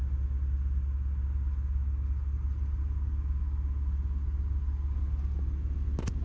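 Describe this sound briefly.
BMW Z4 2.5i's 2.5-litre inline-six idling steadily.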